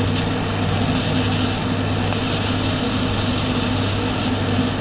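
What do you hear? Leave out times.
Laser engraver marking a gold plate: a steady high sizzling hiss over a low machine hum.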